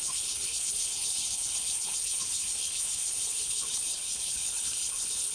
Ln., Sec., Yimin Rd., Xinpu Township - Near the tunnel
Near the tunnel, birds call, Cicadas sound, High speed railway, The train passes through, Zoom H6 XY
Hsinchu County, Taiwan, August 2017